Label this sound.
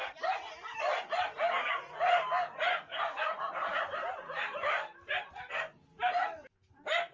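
dogs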